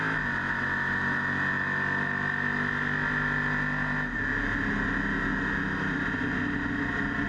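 Drag race car's engine running steadily at low revs as the car rolls slowly, heard from inside the caged cockpit. Its note changes abruptly about four and a half seconds in.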